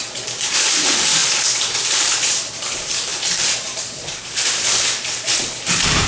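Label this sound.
plastic bag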